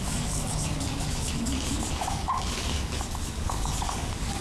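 Marker pen writing on a whiteboard: faint scratching strokes, with a few short squeaks in the middle and near the end.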